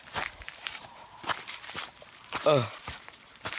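Footsteps of a person walking, faint and about two steps a second, with one short voiced "ugh" a little past halfway, the loudest sound.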